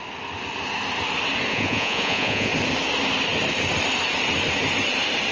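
Regional electric multiple unit passing close at speed: a steady rushing of wheels on rail that grows louder over the first second and then holds.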